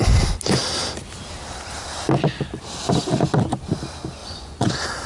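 Plastic irrigation valve box and lid being pressed and settled into place: a low thud near the start, then scattered light knocks and creaks of plastic.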